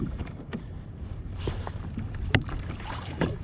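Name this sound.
kayak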